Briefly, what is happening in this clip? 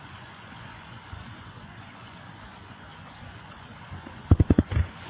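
Heavy rain falling as a steady, even hiss.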